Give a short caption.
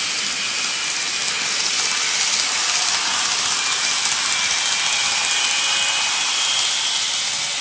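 N-gauge model trains running on the layout: a steady hissing whir of wheels on track with a faint motor whine.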